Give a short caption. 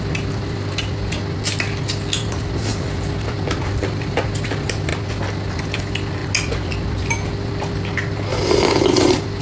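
Light, scattered clicks and taps of chopsticks and tableware during a meal, over a steady low hum.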